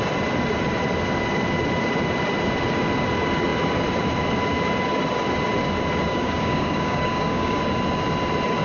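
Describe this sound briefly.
Helicopter in flight, heard from inside the cabin: steady engine and rotor noise with a steady high whine over it.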